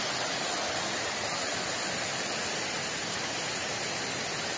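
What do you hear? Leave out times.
Fast water rushing down a concrete channel and over the falls: a steady, even rush with no breaks.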